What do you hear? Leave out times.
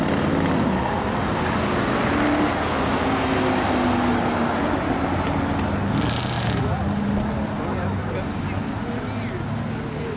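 Ford Crown Victoria race cars' V8 engines running around a dirt oval, loud and steady, their pitch rising and falling as the cars go by.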